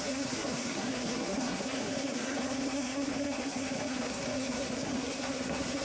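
Steady machine hum inside a food truck: a low, even drone with a few faint clicks over it.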